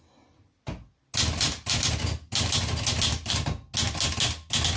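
Olivetti Lettera 32 manual portable typewriter from 1970 being typed on. After a single click about a second in, a quick, uneven run of key strikes follows as the typebars snap against the platen.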